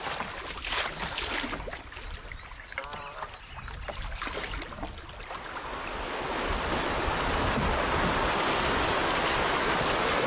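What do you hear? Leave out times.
Canoe being paddled on a river.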